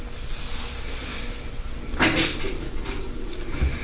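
Oracle cards and hands moving on a wooden table: soft rustling, with one brief sliding scrape a little past two seconds in.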